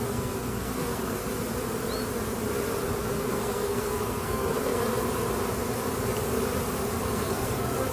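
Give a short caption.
Many honeybees buzzing steadily at the hive entrance, an even hum of wingbeats from a busy colony in full flight.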